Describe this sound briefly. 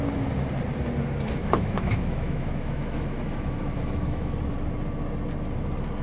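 Inside a Scania L94UB city bus under way: its diesel engine and ZF automatic gearbox running.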